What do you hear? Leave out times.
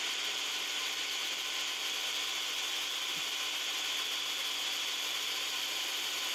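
EGO cordless power head driving the Rotocut attachment's counter-rotating blades with a steady electric whine as they cut grass along the lawn edge, the blades freshly sharpened.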